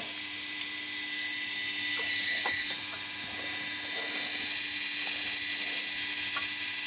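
Small Maxon geared DC motor running steadily with a high whine, turning the transponder's release mechanism through its gear train to latch the hook. It gets slightly louder about two seconds in, with a few faint clicks from the mechanism.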